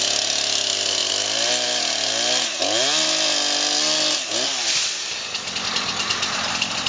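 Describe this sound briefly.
Gasoline chainsaw cutting through a limb of a dead red oak. The engine pitch dips and recovers several times as the chain bites into the wood.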